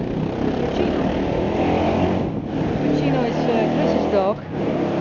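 Steady outdoor street noise with a motor vehicle's engine running, and faint voices in the background.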